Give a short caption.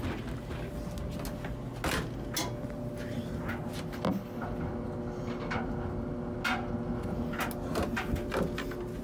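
Front-loading washing machine's stainless steel drum being spun by hand with a single towel inside, turning with a low rumble and irregular clicks and knocks.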